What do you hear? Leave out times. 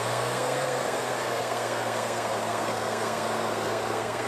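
Off-road 4x4 engine revving hard under load.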